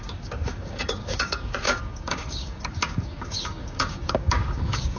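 Irregular small clicks and ticks of pliers picking shards of a smashed plastic governor gear out of a Predator 212cc engine's crankcase, metal tapping against plastic and the metal case.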